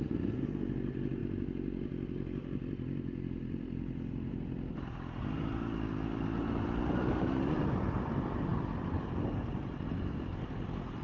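Motorcycle engine running on the move, its note rising as it accelerates about half a second in and again from about five and a half to seven and a half seconds in.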